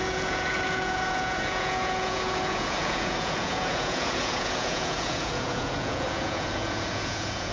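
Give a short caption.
Claas Jaguar 990 forage harvester running steadily under load while chopping maize.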